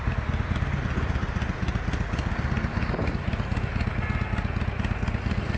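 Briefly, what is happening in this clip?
Motorcycle engine running steadily at low revs.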